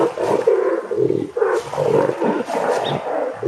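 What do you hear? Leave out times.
A mating pair of jaguars growling and snarling, aggressive in tone. A few short growls come first.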